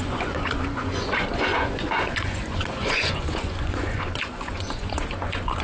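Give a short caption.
A person chewing and biting food close to the microphone.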